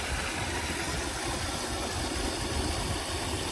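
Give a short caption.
Small birds chirping in quick, short, high notes over a steady low hum.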